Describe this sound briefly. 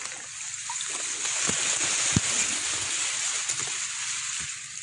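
Rice stalks rustling steadily against the phone as it pushes through a flooded rice paddy. Water sloshes lightly, and there are a few light clicks.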